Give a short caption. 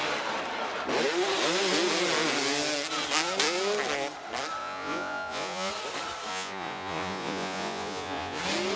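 Two two-stroke dirt bike engines revving, their pitch sweeping up and down again and again as the throttles are opened and closed over the jumps.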